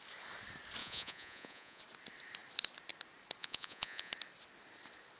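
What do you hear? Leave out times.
A German Shepherd puppy's front paws scratching and digging at a crusted snowbank.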